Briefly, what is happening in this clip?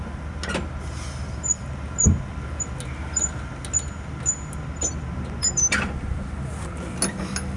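Scattered metallic clicks and knocks from a cemetery worker handling the fittings of a casket lowering device and burial vault by hand.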